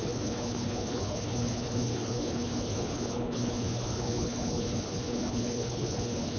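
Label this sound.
spray gun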